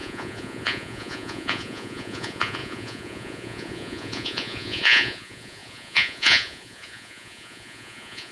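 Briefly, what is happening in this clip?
Light taps and clicks of a clear plastic scraper and plastic pots against a glass bowl of slime and the tabletop.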